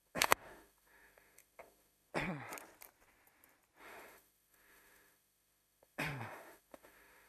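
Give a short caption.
A mountain biker breathing hard while riding.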